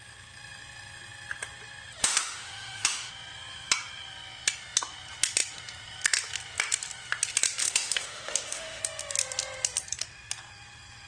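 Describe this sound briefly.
A 12-volt electric linear actuator whines steadily as it drives a wooden block into an aluminium soda can.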